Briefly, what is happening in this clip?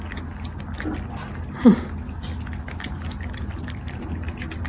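Two Persian cats licking lickable treat paste from squeeze tubes: a quick, faint run of small wet licking clicks over a low steady hum.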